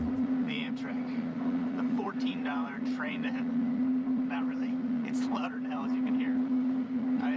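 A loud, steady low hum, one unbroken tone, inside an Amtrak coach car; its cause is unknown to the rider, who takes it as the kind of noise one puts up with on Amtrak.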